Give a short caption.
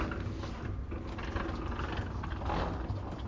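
Electric cement mixer running steadily, its drum turning a wet cement-and-lime mortar mix, with irregular scrapes and knocks of a shovel digging sand.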